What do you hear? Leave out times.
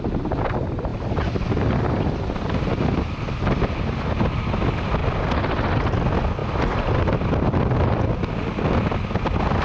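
Wind rushing over the microphone on a moving Kawasaki Z650 motorcycle, with the bike's parallel-twin engine running underneath, steady and loud throughout.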